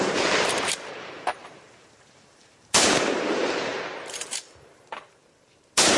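Three hunting-rifle shots about three seconds apart, each followed by a long echo that dies away over a second or so.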